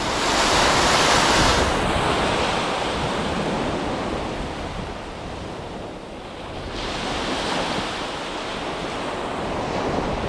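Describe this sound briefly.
Sea waves breaking and washing up a beach.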